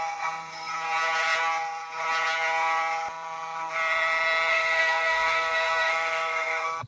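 Mini milling machine running an end mill through a steel bracket to cut a slot: a faint, steady whine of several tones from the spindle and cut, which stops abruptly near the end.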